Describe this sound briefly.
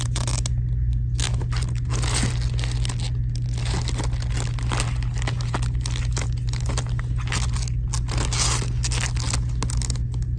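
Clear plastic wrapping on sticker packs crinkling and crackling as fingers handle and press them, in irregular bursts over a steady low hum.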